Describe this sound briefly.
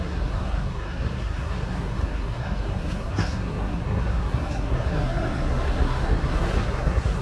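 Street ambience: a steady low rumble of road traffic with faint voices in the background and a couple of sharp clicks.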